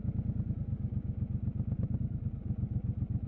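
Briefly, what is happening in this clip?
Triumph Bobber's parallel-twin engine, heard from the rider's seat, running through low revs in city traffic.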